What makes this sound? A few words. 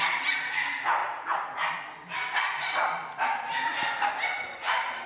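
dog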